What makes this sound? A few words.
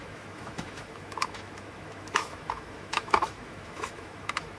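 clicks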